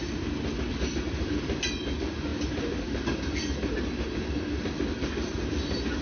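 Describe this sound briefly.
Freight cars of a limestone train rolling past close by: a steady low rumble of steel wheels on rail, broken several times by short, high-pitched wheel squeals.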